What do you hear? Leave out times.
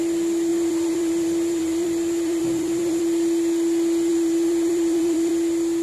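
Stainless-steel canister wet-and-dry vacuum cleaner running steadily through its long hose: a constant hum over rushing air.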